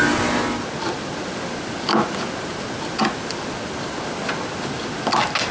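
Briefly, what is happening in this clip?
Sparse sharp ticks and clicks, about seven in all, from a small hand blade working a strip of wooden molding on a workbench.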